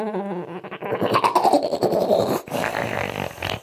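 A girl's laughing and silly wordless noises made very close to the microphone: a short wavering vocal sound, then a long noisy, breathy stretch.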